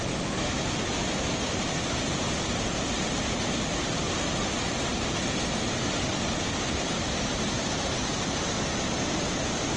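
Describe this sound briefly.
Small waterfall cascading over rocks: a steady rushing of water.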